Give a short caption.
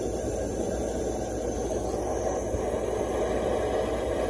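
Jeweller's soldering torch flame giving a steady rush of noise as the solder is melted.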